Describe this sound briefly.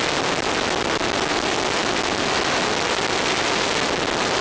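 Steady rushing noise on board an RC airplane in flight: wind over the airframe mixed with the motor and propeller, holding an even level with no clear change in engine pitch.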